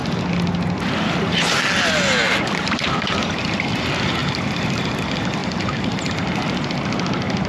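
A cast with a fishing rod and reel: line whirs off the reel for about a second with a falling pitch, then two sharp clicks follow about a second later, over a steady low background.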